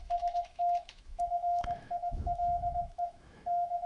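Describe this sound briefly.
Morse code (CW) tone at about 700 Hz, keyed in dots and dashes by the fldigi software and heard back through Mumble's server loopback, spelling out 'test file de aa0hw'.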